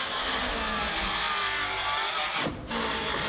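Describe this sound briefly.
Handheld power saw cutting into wood framing.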